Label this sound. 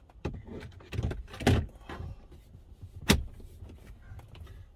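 power tool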